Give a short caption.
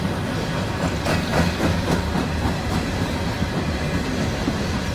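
Freight train of CSX coal hopper cars rolling past at close range: a steady rumble of steel wheels on the rails with frequent clicking over the rail joints.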